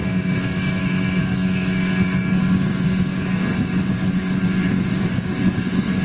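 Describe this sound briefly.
Outboard motor running steadily at speed, a constant drone, with wind on the microphone.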